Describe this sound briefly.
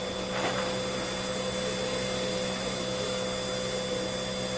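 Precision Profiler film thickness gauge running, its drive feeding a strip of plastic film through the measuring head with a steady hum of a few fixed tones.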